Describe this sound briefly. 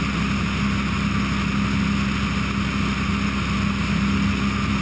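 Remos light-sport aircraft's engine and propeller running steadily at cruise, with a constant low drone and the rush of the airstream on an outside-mounted microphone.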